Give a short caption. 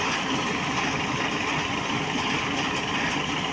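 Engine of a tractor-driven tubewell boring rig running steadily while drilling, with muddy drilling water gushing from the discharge pipe and splashing into the pit.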